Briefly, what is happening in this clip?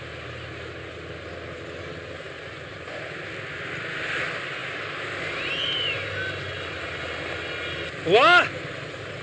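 Night-time outdoor ambience with a steady low vehicle hum and faint distant voices.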